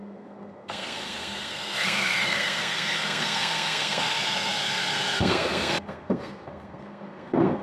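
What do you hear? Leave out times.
Porter-Cable 20V cordless drill running a 9/32-inch bit through a plastic kayak deck.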